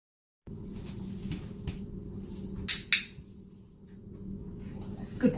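Two loud, sharp clicks about a quarter second apart, over faint room noise that starts about half a second in, with a few fainter clicks before them and a brief low falling sound near the end.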